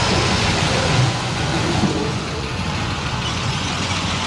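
Engines of 1940s classic cars running at low speed as a line of them creeps past close by, a steady low engine sound that is loudest about a second in.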